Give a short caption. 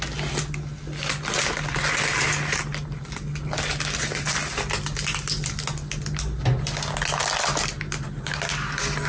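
Baking parchment crinkling in irregular rustles as it is peeled away from a freshly baked chocolate sponge.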